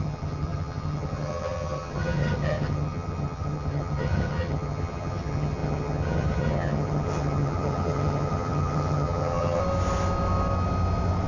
Sound effects > Vehicles
Slow Locomotive Passing
A locomotive passes slowly from right to left, slowing down to an idle and applying brakes.